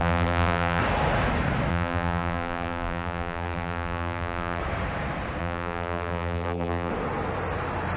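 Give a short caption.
Boeing 757's two Rolls-Royce RB211 turbofans at full takeoff power: a high fan whine over a steady jet roar.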